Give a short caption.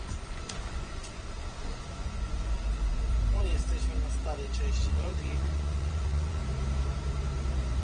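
Autosan Sancity M12LF city bus on the move, heard from the driver's cab: a steady low engine and road rumble with a thin constant whine. The engine note rises and falls a little as the bus speeds up and slows.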